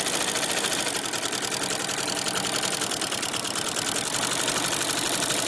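Domestic sewing machine running at a fast, steady speed, quilting straight lines through cotton fabric layered over foam. The needle's strokes come as a rapid, even run of ticks.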